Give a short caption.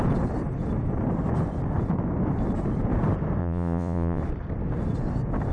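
Wind buffeting an action camera's microphone on a moving mountain bike, with the tyres rumbling over a rocky dirt trail and frequent knocks and rattles from the bike over the stones.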